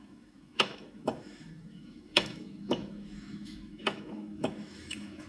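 Plastic control-panel buttons on an Ariston dishwasher clicking as they are pressed, about nine sharp clicks at an uneven pace. They are the key presses for entering the machine's test mode.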